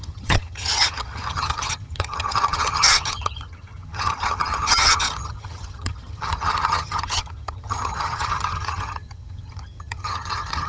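Fishing reel being cranked in short spurts of about a second each, a whirring, scraping rattle that stops and starts about six times, with one sharp click about half a second in.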